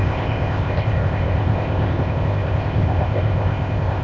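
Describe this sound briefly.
Air Tractor AT-402B's turboprop engine and propeller running as the plane taxis: a low propeller drone under a steady high turbine whine.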